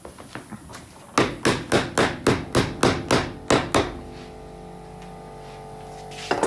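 A hammer driving upholstery tacks into a wooden chair seat rail to lock off jute spring-tying twine. About ten sharp strikes come at roughly four a second from about a second in, then a faint ringing, then a quick flurry of lighter strikes near the end.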